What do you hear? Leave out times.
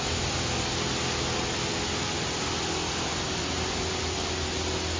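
Ryko Radius HT touchless car wash gantry spraying high-pressure water over a minivan: a steady hiss of spray over the machine's hum.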